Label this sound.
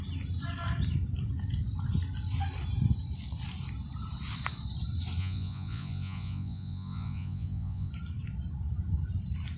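insects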